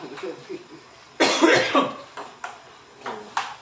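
Table tennis ball clicking sharply off the table and paddles several times, quickening near the end. About one and a half seconds in there is a loud, short burst of voice like a cough or shout.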